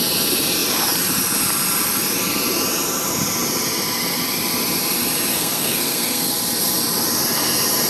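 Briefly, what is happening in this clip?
Flame-thrower weed torch burning steadily: a continuous loud hiss whose pitch wavers slightly.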